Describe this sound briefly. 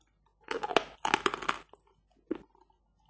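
A piece of hard natural lump chalk ('Badger' chalk) being bitten and chewed, crunching close to the microphone.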